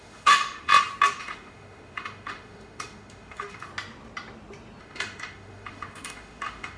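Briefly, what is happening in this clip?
Metal parts clinking and tapping as a steel exercise-equipment frame is bolted together, hardware knocking against the steel tubing.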